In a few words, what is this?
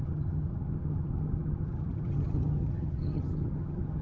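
car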